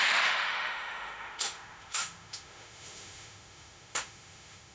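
A 5.56×45mm shot from a DPMS Oracle AR-15 rings out and echoes away over about a second and a half. Then come more sharp gunshot cracks: two close together about two seconds in, a small one just after, and another about four seconds in.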